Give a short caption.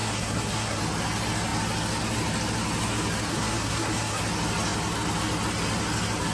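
Engine of a turbocharged Toyota Supra race car (Precision 8385 turbo) starting at once and idling steadily on its first run after an oil change.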